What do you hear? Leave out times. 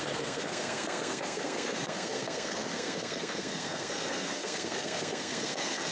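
Steam locomotive running along the track, a steady noise of wheels on rails and working steam.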